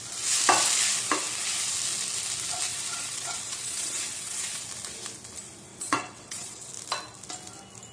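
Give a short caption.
Spatula scraping hot fried onion-tomato masala out of a kadhai into a glass bowl of soaked poha.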